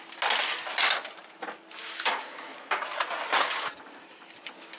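Foil-lined metal baking sheet being handled, clanking and scraping about six times in the first four seconds.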